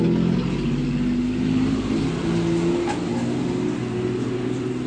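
A motor vehicle engine running steadily, its pitch shifting now and then.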